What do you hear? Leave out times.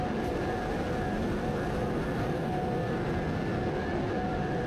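Steady drone of industrial plant machinery: a constant noisy hum with faint, even whining tones above it.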